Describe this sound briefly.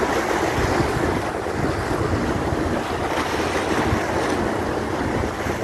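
Sea waves washing against a rock breakwater, with wind buffeting the microphone: a steady, even rushing noise that swells briefly a couple of times.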